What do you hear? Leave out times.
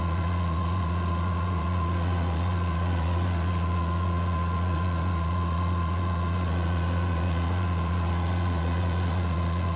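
Oliver 77 tractor's six-cylinder engine running steadily under load as it pulls a plow through the ground, with a steady high whine above the deep engine note.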